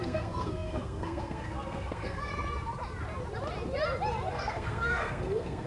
Court-St.-Étienne, Belgique - The station school
The station school, called like that because it's near the Court-St-Etienne station. Very young children are playing at the yard.
Court-St.-Étienne, Belgium